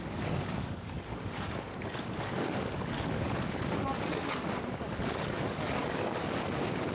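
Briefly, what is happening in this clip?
Wind buffeting the microphone in strong gusts.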